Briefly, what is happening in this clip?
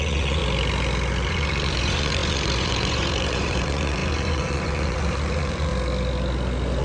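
Tractor-driven wheat thresher running steadily under load: the tractor engine's steady drone beneath the rushing whir of the thresher drum and fan as sheaves are fed in.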